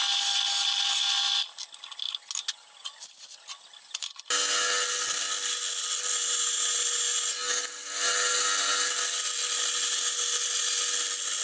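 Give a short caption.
Power tools cutting aluminium in three separate takes. First a mitre saw cutting aluminium plate with a steady whine.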